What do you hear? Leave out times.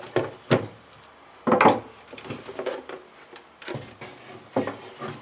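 Plastic clicking, knocking and scraping as a screwdriver pries the clip of a Lorenzetti Jet Turbo electric shower's plastic cover, and the cover is worked loose and lifted off.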